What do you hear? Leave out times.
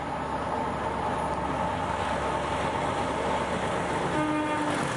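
Class 37 diesel-electric locomotives with English Electric engines hauling an inspection train past at speed.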